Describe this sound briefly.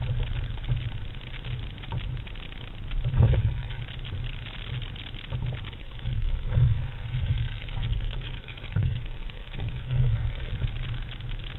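Water washing against the hull of a Fluidesign single racing scull as it is rowed.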